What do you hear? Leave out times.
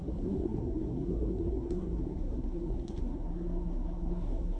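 Running noise of an ICE high-speed train heard from inside the passenger coach: a steady low rumble with a constant hum, broken by a few faint sharp clicks.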